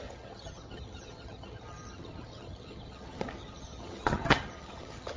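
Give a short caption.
A few scattered sharp knocks and taps over a faint steady hiss.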